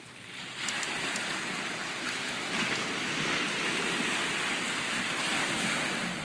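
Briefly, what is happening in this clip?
Storm surf breaking and washing ashore.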